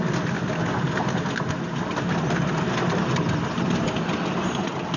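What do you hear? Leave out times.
Ride in an open carriage of a steam-hauled 7¼-inch-gauge miniature train: the steady rumble of the wheels running on the track, with frequent small clicks.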